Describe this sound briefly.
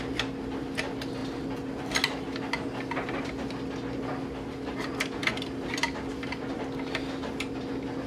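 Irregular metal clinks and knocks as a V-band clamp is worked off a Garrett turbocharger's housing, over a steady low hum.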